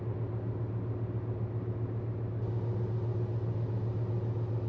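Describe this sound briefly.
Low, steady drone of a large container ship's diesel machinery under way.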